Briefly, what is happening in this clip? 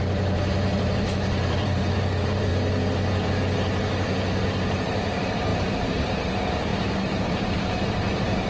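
Kanto Railway KiHa 005 diesel railcar running with its DMH17C inline-eight diesel engine under power.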